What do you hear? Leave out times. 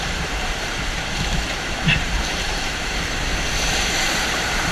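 Kennebec River whitewater rushing past a raft: a steady noise of fast-moving water.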